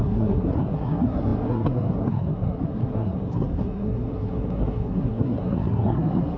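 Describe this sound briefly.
Steady wind noise on the microphone of a camera on a moving bicycle, a low, even rumble.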